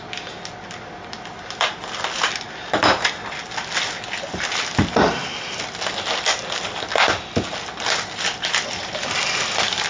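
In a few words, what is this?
plastic bag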